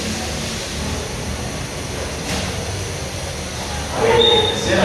Cra., Medellín, Antioquia, Colombia - Ambiente Baño UdeM
Nombre: Ambiente baño UdeM
Hora: 11:00 am
Coordenadas: 6°13'55.5"N 75°36'45.0"W
Dirección: Cra. 89 ##30d-16, Medellín, Antioquia UdeM Bloque 10
Descripción: Sonido de un baño de la universidad de medellin de la facultad de comunicaciones
Sonido tónico: Se escucha constantemente sonidos de agua pueden venir de la canilla o de los inodoros, puertas y personas caminando
Sonido sonoro: Se escucha aveces como cierres de bolsos, secandose las manos.
Tiempo: 3:00 min
Grabado por Stiven Lopez Villa, Juan José González, Isabel Mendoza, Manuela Gallego
Antioquia, Región Andina, Colombia, September 2021